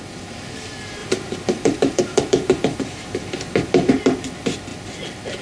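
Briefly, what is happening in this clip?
Bristle paintbrush dabbing tea stain onto a stretched canvas.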